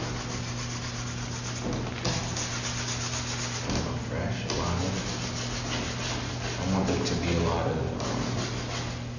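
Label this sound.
paintbrush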